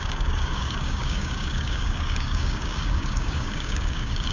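Steady wash of sea water lapping and trickling, with a low rumble underneath.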